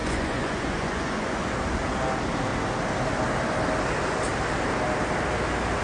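Steady rushing roar of the Niagara River's fast whitewater rapids below the trail.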